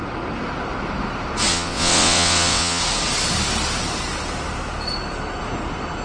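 Hankyu 8300-series electric train standing at the platform: a short burst of air about one and a half seconds in, then a loud hiss that fades away over a few seconds, the air brakes releasing as the train readies to depart.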